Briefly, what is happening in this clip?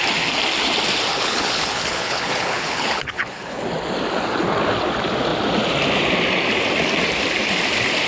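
Shallow stream running steadily over a gravel bed.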